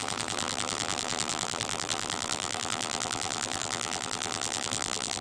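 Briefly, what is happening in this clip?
Petter diesel engine running a tubewell pump steadily, its exhaust giving rapid, even chugging beats, over the rush of water gushing from the 6-inch outlet pipe into the tank.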